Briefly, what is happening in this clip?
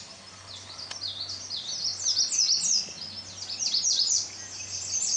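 A small songbird singing.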